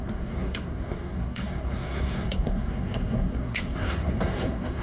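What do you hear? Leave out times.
Metal hand tools clinking, tapping and knocking against a suspension wishbone while a rubber silent block is worked into place: scattered sharp clicks with a few quick rattling runs.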